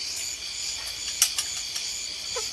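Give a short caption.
Chorus of insects trilling steadily at several high pitches, each a fast even pulsing.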